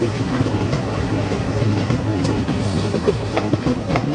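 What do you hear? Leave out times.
Passenger train coaches running at speed: a steady rumble and clatter of wheels on the rails with a low hum.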